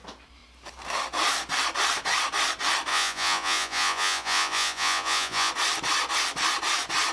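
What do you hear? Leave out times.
Wooden sole of a transitional hand plane being rubbed back and forth on 120-grit sandpaper over a glass plate, flattening the sole.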